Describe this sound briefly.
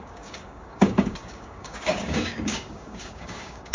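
Metal scaffold parts knocking and clanking as a guardrail post and its clamp are handled and fitted: a few sharp clanks.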